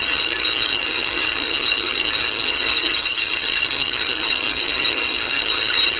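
Threshing machine, a 1946 Keck-Gonnerman Rice Special, running under load with a steady, even rattle and clatter.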